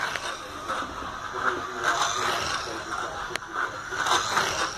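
Scalextric Mini Cooper slot car running round the track: its small electric motor whirs and its pickup braids scrape along the rails. The sound swells a few times as the car passes close.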